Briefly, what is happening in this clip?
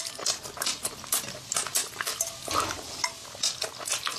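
Close-miked eating sounds: wooden chopsticks clicking and scraping against a metal bowl and a ceramic plate, with a brief ring from the bowl now and then, and wet chewing and sucking at pieces of braised fish head.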